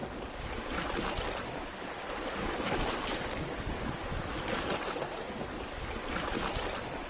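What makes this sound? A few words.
sea waves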